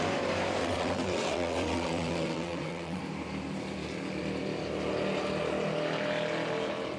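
Motor vehicle engines running as traffic passes on the road, swelling louder about half a second in and again midway.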